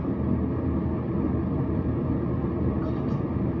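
Single-serve K-cup coffee maker running before it starts to pour: a steady, even whirring hum that sounds like a heater.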